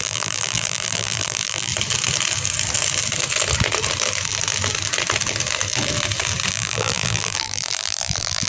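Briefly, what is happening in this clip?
Leftover rice frying in an iron karahi while a spatula scrapes and turns it.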